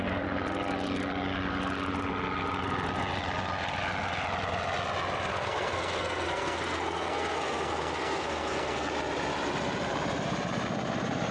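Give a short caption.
UH-60J Black Hawk rescue helicopter flying past, its rotor and twin turboshaft engines running loud and steady.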